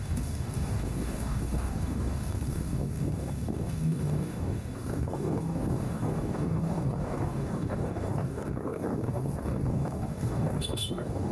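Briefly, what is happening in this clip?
Motorcycle engine running under way, with road and wind noise.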